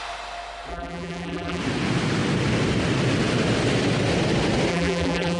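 Ocean surf: a steady rushing wash of breaking waves that swells up about a second in and fades out at the very end.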